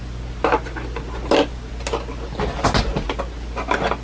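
Plastic board-game miniatures handled against a box's tray insert: a few short light clicks and knocks, the loudest near the middle and about three seconds in.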